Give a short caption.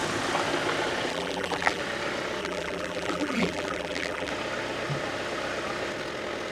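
Campervan on the move: steady engine and road noise, with a few faint clicks and knocks.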